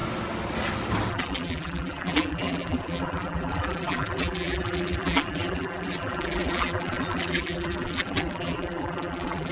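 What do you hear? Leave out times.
Automatic cream sandwich biscuit machine running: a steady mechanical din with frequent sharp clicks and knocks from its moving parts.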